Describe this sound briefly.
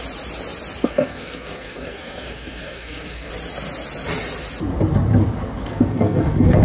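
A steady hiss with a couple of small clicks.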